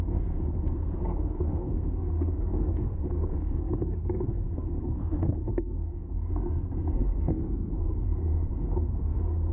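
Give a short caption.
Mountain bike riding a dirt track, heard through an action camera's microphone: a steady low rumble of wind buffeting and tyres on gravel, with scattered small clicks and rattles from the bike.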